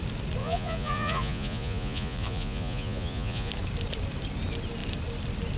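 Chinese mitten crab, held in the hand, making its angry noise: a run of short, sharp, irregular clicks and crackles, several a second. A brief wavering pitched call sounds about a second in, over a low rumble of wind on the microphone.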